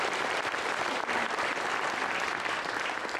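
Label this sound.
applause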